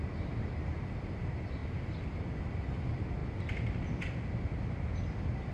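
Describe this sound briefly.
Street ambience.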